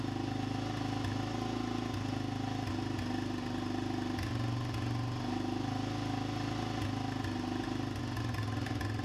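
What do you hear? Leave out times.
1992 Honda TRX250X ATV's single-cylinder engine idling steadily after a cold kick-start on choke, its first run in six months. Its speed shifts slightly a few times.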